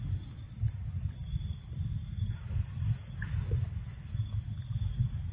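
Outdoor ambience: a steady high-pitched insect drone with a few short rising chirps, over a louder, uneven low rumble.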